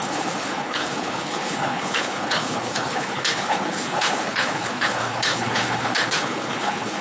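Chalk on a chalkboard as words are written: a string of irregular sharp taps and clicks, each stroke of the chalk striking the board.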